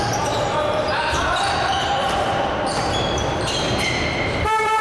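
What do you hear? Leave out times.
Basketball being dribbled on a wooden court, with repeated sharp bounces echoing in a large hall, mixed with players' shouts.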